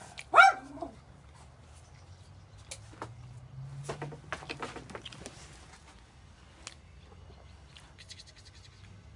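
Domestic cat giving two loud, drawn-out yowls in quick succession, the second falling in pitch, followed by a few faint clicks and taps.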